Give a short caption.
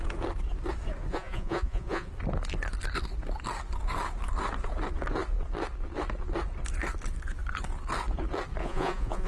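Crunching and chewing of crispy guoba squares, the fried rice-crust snack, close to the microphone. A dense, continuous run of sharp crackling crunches as bite after bite is taken and chewed.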